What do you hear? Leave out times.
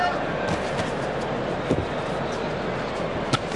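Steady arena crowd noise with a few sharp slaps of gloved punches landing.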